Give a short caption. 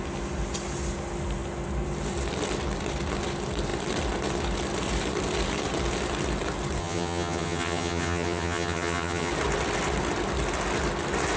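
Old multi-tube ground fountain firework spraying sparks with a steady hiss.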